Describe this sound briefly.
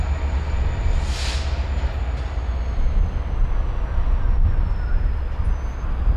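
Two Norfolk Southern diesel locomotives moving slowly, giving a steady low engine rumble.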